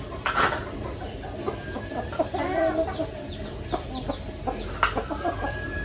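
Flock of chickens clucking in short repeated calls, with faint high falling chirps. Two brief sharp sounds stand out, one near the start and one about four and a half seconds in.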